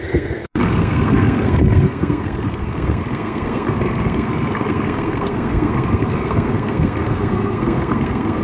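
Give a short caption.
Boat motor running steadily.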